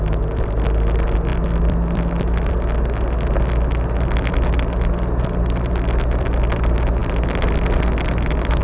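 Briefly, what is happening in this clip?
Troller 4x4 driving on a dirt road.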